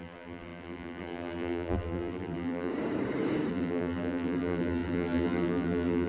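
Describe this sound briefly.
R46 subway trains running along an underground station platform.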